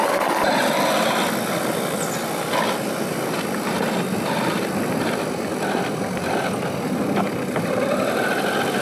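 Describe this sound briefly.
A 1/8-scale RC crawler with a brushed 550 electric motor, driven over rock and gravel. The motor and gears give a steady whine, with small clicks and knocks from the tyres and chassis.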